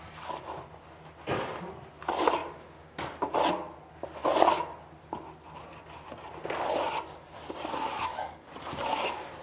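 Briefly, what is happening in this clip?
Steel trowel scraping and rubbing over Kerdi waterproofing membrane, pressing it into the thinset mortar beneath to work out excess mortar and air, in a long run of irregular strokes.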